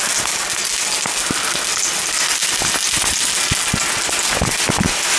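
Ghee sizzling and crackling faintly on a hot tawa as it is brushed over a spinach flatbread, with a few sharper clicks about four and a half seconds in.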